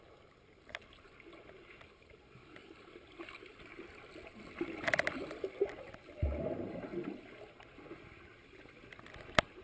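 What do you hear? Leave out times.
Swimming-pool water heard muffled through an underwater camera: gurgling, bubbling and splashing churned up by a swimmer's strokes and kicks, with a few sharp knocks.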